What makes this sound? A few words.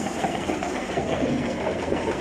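concrete mixer truck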